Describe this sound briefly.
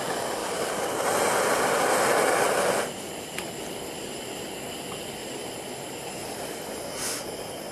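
Gas camp stove burner running, a steady rushing flame noise.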